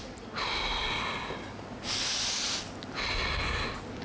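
A person breathing forcefully in and out, close to the microphone: about four breaths, each under a second, in a steady rhythm. The breaths are paced with a rowing pull and release.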